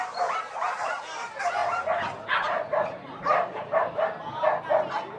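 Dog barking and yelping repeatedly, two or three short barks a second.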